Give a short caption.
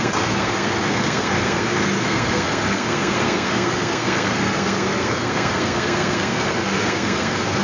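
Large Champion commercial dishwashing machine running: a steady, unbroken rush with a constant hum under it.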